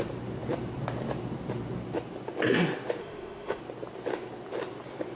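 Close-miked eating: soft chewing with small mouth clicks and smacks as rice and sautéed pechay are eaten by hand, with one louder smack or bite about two and a half seconds in.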